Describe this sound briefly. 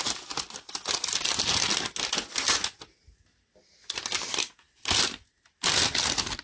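A patterned paper gift bag crinkling and rustling as it is opened and a ball of yarn is pulled out.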